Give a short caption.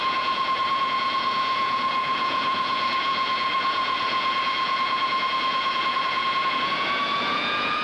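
Jet engine whine: a steady high tone with overtones over a rushing noise.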